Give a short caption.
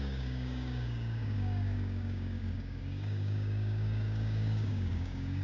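Quad bike (ATV) engine running steadily under way, its note rising and falling with the throttle, with several brief drops as the throttle is eased.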